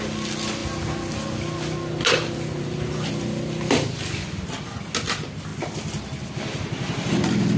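A steady engine hum that grows louder near the end, as if a vehicle is coming closer. Sharp knocks cut through it: the loudest about two seconds in, another about three and a half seconds in, and a lighter pair a second later.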